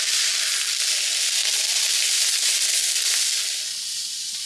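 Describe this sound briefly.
Slices of beef sizzling steadily on a hot cast-iron griddle pan over a camping gas burner.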